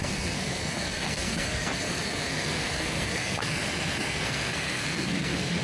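Steady open-air rushing noise, like wind on the microphone, with a few faint clicks; the clearest comes about three and a half seconds in.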